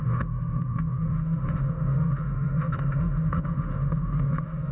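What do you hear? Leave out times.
Onboard sound of a Power Racing Series electric kart running steadily around the track: a constant low motor and drivetrain hum with a higher whine, and frequent small knocks and rattles from the car carrying the camera.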